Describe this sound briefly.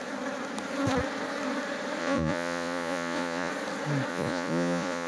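Honey bees humming steadily over an opened hive.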